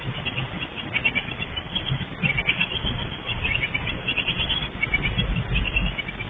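Japanese tit nestlings near fledging age giving faint, rapid high chirps in short runs.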